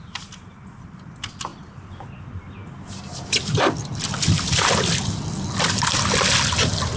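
Water sloshing and trickling against a kayak, starting with a few light clicks and growing louder and busier from about two and a half seconds in.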